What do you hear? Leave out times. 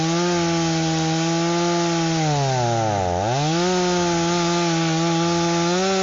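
Two-stroke chainsaw running at full throttle while cutting into an aspen trunk. Its engine pitch dips sharply several times as the chain bogs down in the cut.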